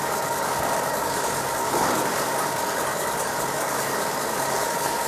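Laser marking machine running while it engraves a photo on silver: a steady hum and hiss with a thin high tone held throughout.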